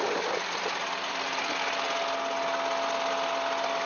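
Diesel engine of a Ponsse Buffalo forwarder idling steadily, heard close by, with a thin steady whine joining about a second in.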